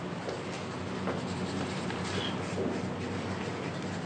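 Handwriting on a sheet of paper laid on a bed: faint, steady scratching of the pen tip across the page.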